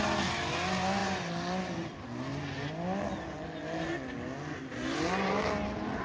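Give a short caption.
Drift car engine revving hard, its pitch climbing and falling again and again as the driver works the throttle, while the rear tyres squeal and spin through long sideways slides.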